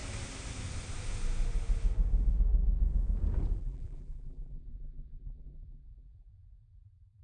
Powerdown (Big Machine)
My goal with learning sound is creating immersive soundscapes and imaginative moments. I want to create fantastic art, and I can’t reach the peak of my imagination without help. Big thanks to this community!
Also, go check out the profiles of the creators who made and recorded the elements of this sound:
Engine, engine-fail, Powerdown, Reactor, Ship, Spaceship